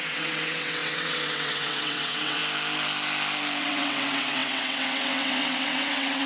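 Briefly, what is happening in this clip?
Pulling tractor's engine at full throttle, held at high revs under the load of a weight-transfer sled.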